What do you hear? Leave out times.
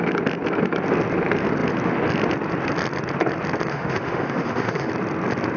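Steady rushing scrape of an ice Blokart's skate runners sliding over snow-covered lake ice at speed.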